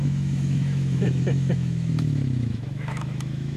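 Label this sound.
ATV engine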